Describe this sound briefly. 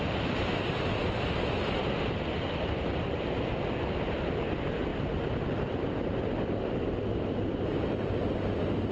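Wind and road noise rushing over an outside camera microphone on a Chevy Cobalt at speed.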